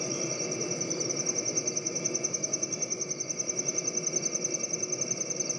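Field recording of a fall night insect chorus. Ground crickets pulse fast and evenly, the loudest and highest layer, over a steady high trill of distant tree crickets, with a fall field cricket and a spring peeper calling in the mix.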